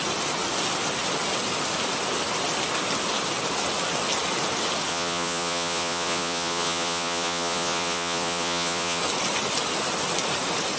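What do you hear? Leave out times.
Steady rain-like hiss with a fine, dense patter, spread evenly from low to very high pitch.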